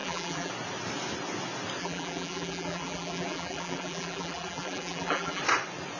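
Steady hiss of an old recording, with three short scratchy ticks close together near the end.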